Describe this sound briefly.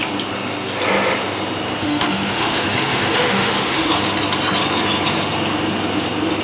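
A metal spoon stirring a thin sauce in a ceramic-coated pan: swishing liquid with scrapes and clinks of the spoon on the pan.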